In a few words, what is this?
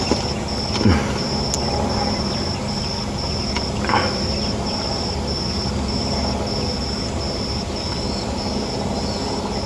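cricket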